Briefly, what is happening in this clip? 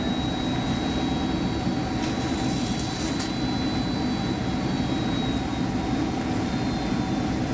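Steady cabin noise of a Boeing 767 in flight, heard from a window seat by the wing: rushing air and the drone of its Rolls-Royce RB211 turbofan engines.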